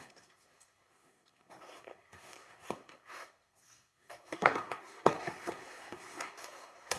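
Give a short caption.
Cardboard shipping boxes and their packing material rustling and crinkling as they are unpacked by hand, with a few sharp knocks of items and boxes being set down on the wooden bench.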